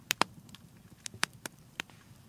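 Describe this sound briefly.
Wood campfire and pine coals crackling.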